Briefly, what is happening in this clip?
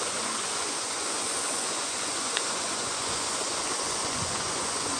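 Shallow, rocky mountain stream flowing: a steady rush of running water.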